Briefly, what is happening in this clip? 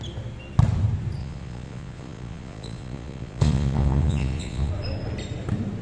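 Volleyball rally: several sharp smacks of hands and forearms on the ball.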